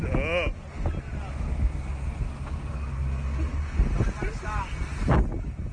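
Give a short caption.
Mercury outboard motor running with a steady low hum under heavy wind noise on the microphone, with a few brief shouted voices.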